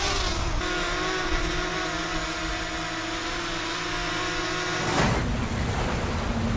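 DJI Mavic Mini's four small propellers spinning up for takeoff with a rising whine, then a steady buzz of several wavering tones as the drone hovers close by. The buzz cuts off suddenly about five seconds in, leaving a steady wash of noise.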